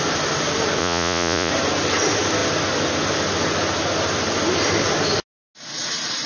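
Water spraying steadily inside a rain-water test chamber for forklift lights. About five seconds in it cuts off abruptly, and a steady hiss from a robotic welding cell follows.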